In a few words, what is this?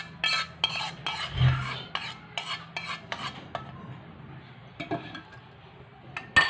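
spoon stirring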